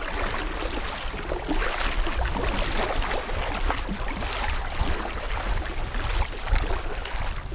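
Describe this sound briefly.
Kayak paddle strokes.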